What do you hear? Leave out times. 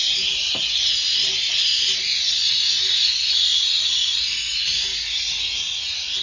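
Grant's handheld steam cleaner jetting steam through its flexible hose and small stiff brush nozzle.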